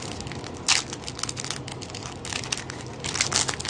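A foil trading-card pack wrapper being torn open and crinkled by hand: crackling with a sharp crack about a second in and busier crinkling near the end.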